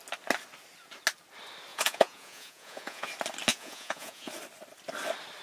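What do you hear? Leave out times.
Kernels popping and crackling as they roast in a hot pan: many sharp, irregular pops.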